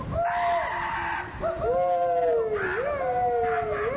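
Several young men yelling and screaming together, long drawn-out wordless calls whose pitch slides up and down, two voices at times overlapping.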